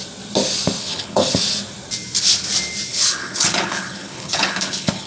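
Light, scattered knocks and taps of a rolling pin and thin dough sheets being handled on a floured counter and a flat griddle, with a faint hiss between the taps.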